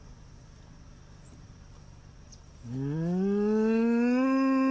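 A black bull mooing: one long, loud moo that starts low about two and a half seconds in, rises in pitch over about a second, holds steady, then breaks off sharply.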